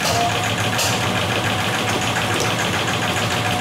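Frozen-dessert freezer machine running with a steady low hum and a faint high whine while its freezer cylinders are drained through the dispensing spigots.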